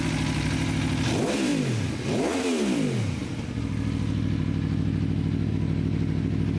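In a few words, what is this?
motorcycle engine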